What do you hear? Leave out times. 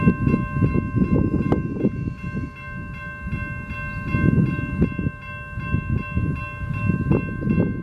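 Union Pacific freight train running by: a low, uneven rumble that swells and fades, with a steady high-pitched ringing whine over it.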